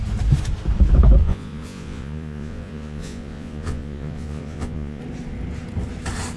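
Heavy low thumps and knocks for about a second and a half as a plastic kayak seat is banged on and rocked to test that its fixed mounting holds. After that comes a steady low hum with a few faint clicks.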